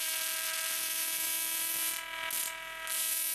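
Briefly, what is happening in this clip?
A small Slayer exciter Tesla coil arcing from its stainless steel top load.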